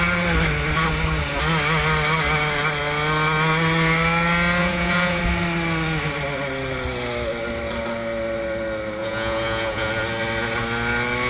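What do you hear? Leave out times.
Racing kart engine heard onboard at full throttle, its pitch climbing along the straights and dropping as it slows for corners.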